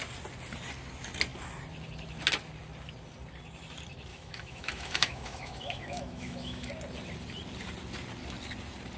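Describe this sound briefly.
Olde English Bulldogge puppies moving about and playing together on artificial turf, with a handful of sharp clicks and taps scattered through.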